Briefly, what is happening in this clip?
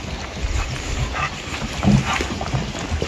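A search dog sniffing in short bursts while its paws and its handler's shoes tread on a wooden porch deck, with scattered low knocks from the boards.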